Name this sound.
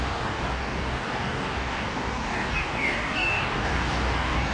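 outdoor ambience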